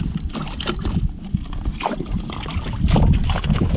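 Walleye splashing in a slushy ice-fishing hole as it is hauled out, then flopping onto the ice, with scattered knocks and a louder thump about three seconds in.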